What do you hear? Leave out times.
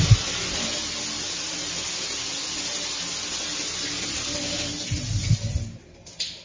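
Shower running.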